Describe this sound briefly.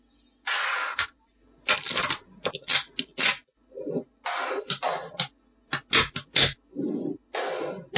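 Small magnetic balls clicking and snapping together in quick, irregular bursts of sharp clicks.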